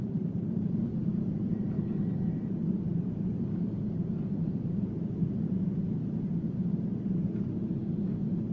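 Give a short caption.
Jet airliner cabin noise during the climb after takeoff: a steady low rumble of engine and airflow with a constant hum.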